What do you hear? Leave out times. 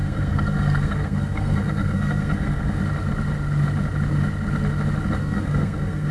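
A small boat's outboard motor running steadily.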